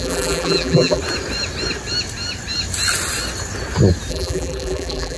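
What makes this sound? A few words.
bird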